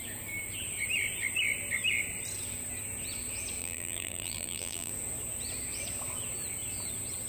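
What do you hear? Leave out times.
Outdoor night ambience: a steady high-pitched insect drone.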